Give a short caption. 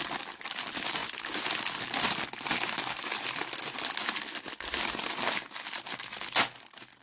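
Clear plastic packaging bags crinkling as hands handle and unwrap pink plastic toy kitchen pieces.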